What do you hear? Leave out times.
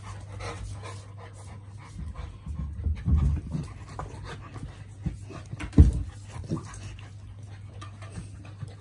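A chow chow puppy and a St Bernard puppy play-fighting: panting and scuffling, with scattered sharp thumps.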